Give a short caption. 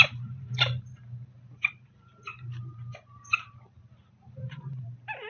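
Baby monkeys giving short, high-pitched squeaks, several in quick succession early on and scattered later.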